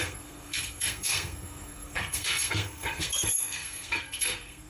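Light clicks and knocks of metal shelf parts being handled while the shelf is taken apart. About three and a half seconds in there is a brief high-pitched squeak.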